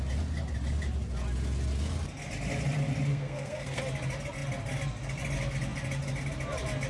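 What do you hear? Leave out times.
Classic muscle-car engines running with a deep, steady exhaust note as the cars roll slowly past one after another.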